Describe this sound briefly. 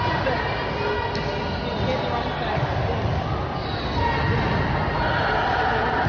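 A volleyball being struck and bounced on a hard gym floor.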